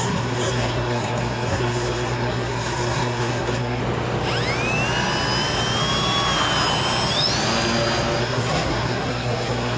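Electric motor and propeller of a small foam RC stunt plane spooling up with a rising whine about halfway through, then climbing higher near the end as the throttle comes up for takeoff. A steady low hum lies underneath.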